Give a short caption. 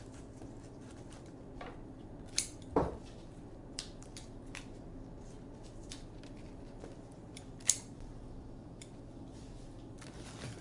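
Florist's scissors snipping flower stems: scattered sharp snips and clicks.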